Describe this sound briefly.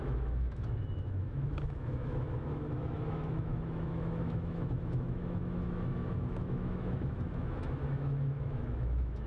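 A 2012 Volkswagen Golf R's turbocharged 2.0-litre four-cylinder heard from inside the cabin while driving. Its engine note rises and falls with throttle and speed over steady road and tyre noise, with a few short low thumps.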